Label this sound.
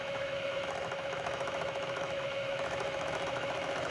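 milling machine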